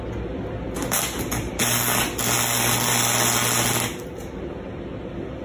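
Wire-feed (MIG) welder arc crackling: a couple of short tacks about half a second in, then a brief burst and a steady weld of about a second and a half that cuts off sharply, with a low hum from the welder under the arc.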